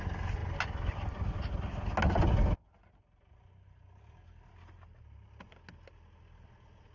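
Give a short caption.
Rustling handling noise with a few sharp plastic clicks as a car door-mirror glass is pressed back onto its mount.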